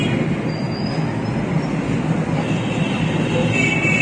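Mutton trotters frying in oil and spice paste in an open pressure cooker pot, giving a steady sizzling hiss, with faint thin squeaks near the start and the end.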